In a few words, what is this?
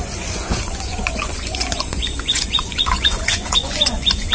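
bird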